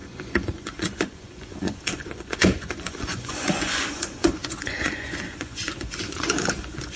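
Scattered light clicks and taps of a metal screwdriver and wire against the plastic Flow Hive Flow Frame as the wire is fought into place, with two sharper clicks about two and a half and four and a half seconds in.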